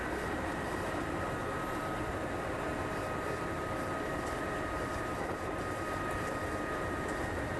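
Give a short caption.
Kintetsu 2800 series electric train heard from inside motor car Mo 2815 running between stations: a steady rumble of wheels on the rails, with the traction motors and gears whining in several steady tones that drift slowly in pitch.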